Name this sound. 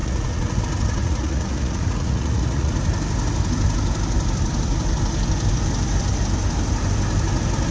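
diesel locomotive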